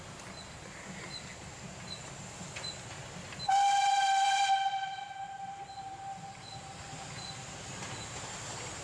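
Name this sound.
steam locomotive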